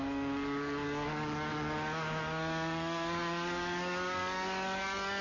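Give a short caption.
Car engine heard from inside the car during a hard lap.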